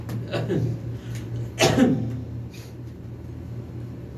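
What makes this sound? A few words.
cough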